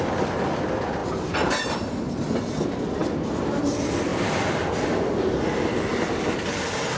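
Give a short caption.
Freight train of covered hopper cars rolling past.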